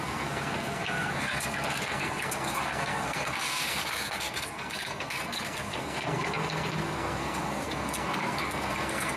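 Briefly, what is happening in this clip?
Small tracked excavator's diesel engine running under work, with scattered knocks and clanks as it digs and moves on its tracks.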